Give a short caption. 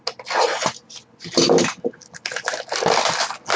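A cardboard box of trading cards being handled and unwrapped by hand: tearing and rustling in irregular bursts, with small clicks and scrapes.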